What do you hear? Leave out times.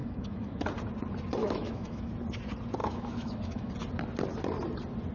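Tennis rally on a hard court.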